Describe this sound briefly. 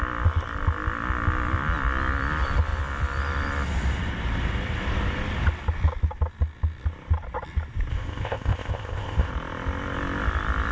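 KTM 250 SX-F four-stroke single-cylinder motocross engine running hard under race load, its revs rising and falling with the throttle.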